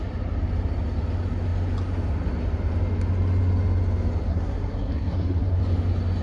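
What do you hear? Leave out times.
MBTA diesel commuter train rolling slowly past on a far track.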